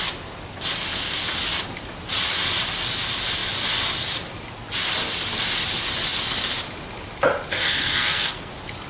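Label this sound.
airbrush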